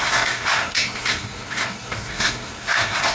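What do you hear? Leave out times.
Dog squirming on its back on carpet.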